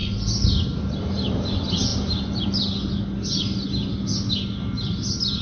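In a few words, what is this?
bird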